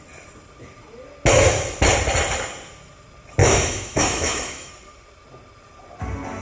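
Loaded barbell with bumper plates dropped from overhead onto the floor: a loud bang, then a bounce about half a second later, with the steel bar rattling and ringing after each hit. A second, similar pair of bangs follows about two seconds later.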